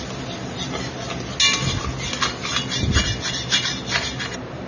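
Spoon scraping and clinking against the bottom and sides of an enamelled cast-iron pot, stirring simmering broth to lift the browned fond while deglazing. A run of clicks and scrapes begins sharply about one and a half seconds in, over a soft bubbling hiss that drops away near the end.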